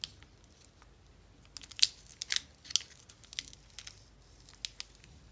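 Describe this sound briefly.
Crinkly plastic wrappers of Lindt Lindor chocolate bars being handled and opened, with scattered short crackles throughout.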